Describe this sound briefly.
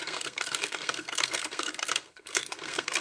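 Hand-cranked plastic Lovely Lamb toy sewing machine clattering as it stitches through fabric. It comes in several runs of rapid clicking.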